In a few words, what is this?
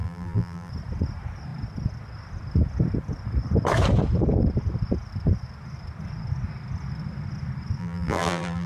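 rifle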